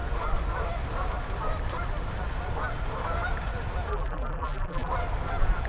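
A flock of geese honking, many overlapping calls throughout, over a low rumble.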